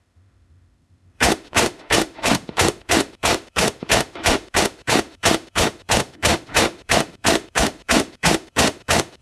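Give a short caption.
AR-15 rifle with a Rosco Purebred barrel firing 5.56 mm PMC X-TAC 55-grain rounds.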